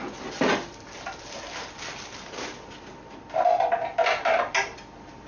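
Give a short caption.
Cardboard box and packing material being handled as plastic juicer parts are lifted out.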